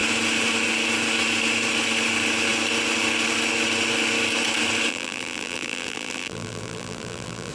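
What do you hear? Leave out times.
Countertop blender with a glass jar grinding dry ingredients to a powder.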